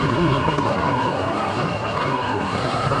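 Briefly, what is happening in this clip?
Sur-Ron Light Bee electric dirt bike under way: the motor's whine rising and falling in pitch with speed, over tyre and wind noise.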